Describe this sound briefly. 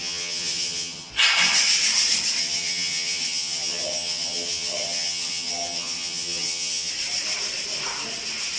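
Continuous rasping of gypsum plaster being sanded.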